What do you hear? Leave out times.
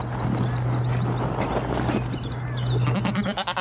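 Goats bleating up close.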